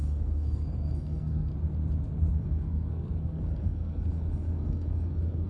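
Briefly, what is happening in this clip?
Steady low rumble of a car driving on wet pavement, heard from inside the cabin.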